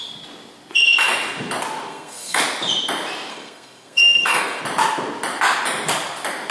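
Table tennis rally: the ball clicking off paddles and bouncing on the table, several bounces with a short ringing ping. The strikes come unevenly, with a lull of about a second midway and then a quicker exchange.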